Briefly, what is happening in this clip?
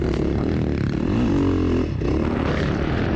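KTM 450 dirt bike's single-cylinder four-stroke engine running hard at speed, its pitch rising and falling as the throttle is worked.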